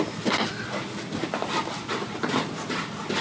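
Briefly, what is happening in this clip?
A 70-pound Rottweiler scrambling after a laser dot on carpet: irregular thumps and scuffs of her paws as she darts and spins.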